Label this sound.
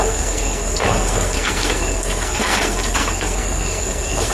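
insects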